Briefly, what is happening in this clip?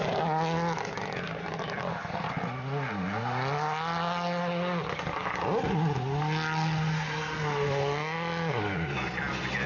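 Ford Focus rally car's engine revving hard, its pitch climbing and dropping over and over as the driver works the throttle through gear changes. Under it the tyres squeal and scrub as the car slides with wheelspin.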